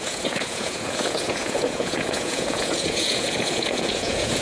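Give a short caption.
Mountain bike tyres rolling over dry leaf litter and loose ground on a forest trail: faint continuous crackling and rustling with many small clicks.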